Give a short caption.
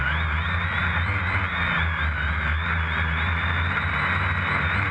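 Quadcopter drone's electric motors and propellers whining steadily, heard from the drone's own camera.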